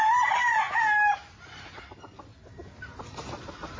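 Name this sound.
rooster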